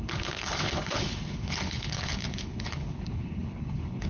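Plastic snack packaging crinkling as it is handled, loudest in the first second and a half with one sharp click about a second in, then fainter rustling.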